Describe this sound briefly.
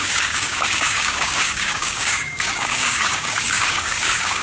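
Hands splashing and sloshing in shallow muddy water, a steady run of small splashes and trickles as they grope through the mud.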